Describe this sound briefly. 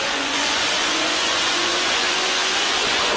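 Turbocharged BMW E30's S54 straight-six engine in a string of short clips, revving up and down through gear changes.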